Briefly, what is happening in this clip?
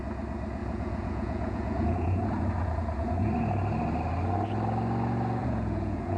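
Mud-bogging Jeep's engine revving hard, over and over, as its oversized tyres spin and churn in deep mud. The Jeep is stuck and not moving.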